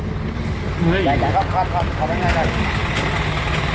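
Diesel truck engine idling with a steady low rumble, with voices talking over it.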